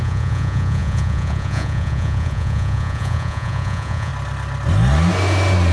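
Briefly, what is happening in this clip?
Kubota Harvest King combine harvester's diesel engine running steadily.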